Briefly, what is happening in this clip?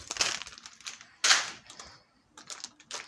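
Rustling, crinkling handling noise as plush toys are moved about and rub against the phone, irregular.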